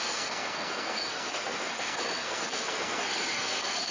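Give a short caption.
Passenger train led by two F40PH-2 diesel locomotives rolling slowly out of the station over a steady rumble, its wheels giving short, scattered high squeals.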